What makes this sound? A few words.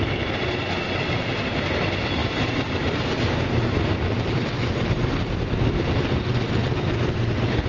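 freight train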